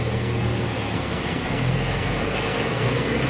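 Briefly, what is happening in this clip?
City bus engine running as the bus drives past close by, over steady street traffic.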